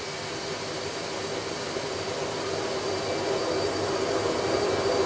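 Airbus A320 full flight simulator's cockpit sound: a steady rush of air with an engine hum, growing gradually louder.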